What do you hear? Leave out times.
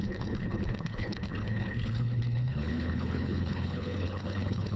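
Small-block Chevy 350 V8 of a custom trike running under way.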